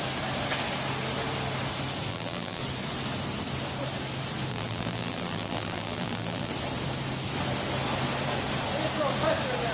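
Water spraying under pressure from a burst overhead pipe, making a steady, loud hiss with a low hum beneath it. Faint voices come in near the end.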